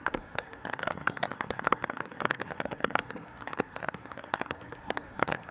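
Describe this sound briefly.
Rain falling into shallow water over leaves and grass.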